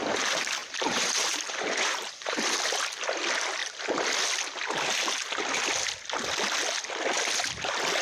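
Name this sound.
water splashing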